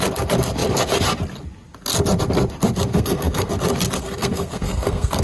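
A knife sawing through a loaf of fig and walnut bread in rapid back-and-forth strokes, pausing briefly about a second in before carrying on.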